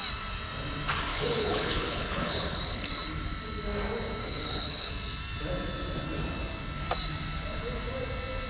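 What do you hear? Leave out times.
Eachine E129 micro RC helicopter flying, its motor and rotor giving a steady high-pitched whine.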